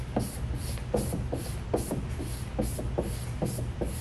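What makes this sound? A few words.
squeegee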